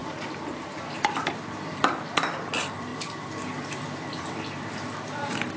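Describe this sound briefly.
A cleaver knocking on a cutting board as spring onions and chilli are chopped, scattered sharp knocks.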